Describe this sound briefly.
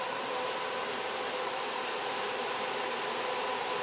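Automated car wash gantry running with a steady machine hum.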